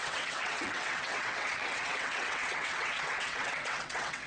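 An audience applauding, a dense clatter of many hands clapping that thins out near the end.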